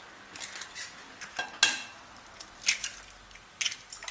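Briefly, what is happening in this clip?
A few separate clinks against a ceramic bowl.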